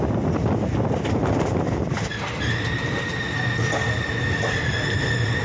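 Passenger train coaches running on the track with rumble and rail clicks. After about two seconds a steady high-pitched squeal sets in as the train brakes into a station platform.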